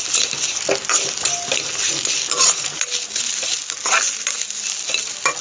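Onion, curry leaves and whole spices sizzling in a metal kadai while a metal spoon stirs them, scraping and clicking against the pan many times over a steady hiss of frying.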